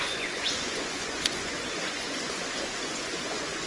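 Steady outdoor ambience of a running bush creek, with a few faint short chirps and a single small click about one and a half seconds in.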